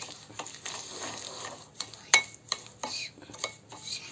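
Metal spoon scraping and clinking against a glass bowl as ghee and ground sugar are beaten together, with a sharper clink a little over two seconds in.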